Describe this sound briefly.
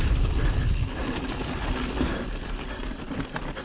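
Mountain bike rolling fast over dirt, roots and rock slabs: continuous tyre and trail noise with the bike rattling and knocking over the bumps, under a low rumble.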